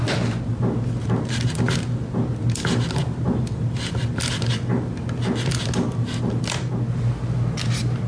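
Aluminium foil and parchment paper crinkling in short, irregular rustles as hands grip and shift a foil-wrapped cake pan, over a faint steady low hum.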